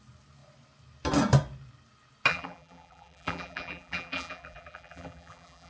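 Kitchen utensils knocking against a cooking pot: a loud clatter about a second in, a single sharp knock, then a run of knocks and scrapes as a wooden spoon stirs tomato and pepper paste in the pot.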